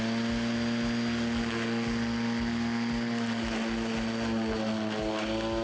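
Homemade electric lawn mower's ME0708 DC motor spinning a 21-inch blade at full speed while cutting long grass: a steady, loud whine with strong overtones. Its pitch dips slightly about three and a half seconds in.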